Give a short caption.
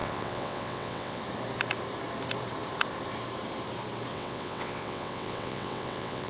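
Carrier Comfort Series central air-conditioner condensing unit running, a steady hum with a low drone.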